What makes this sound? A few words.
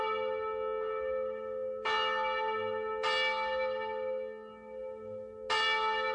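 church bell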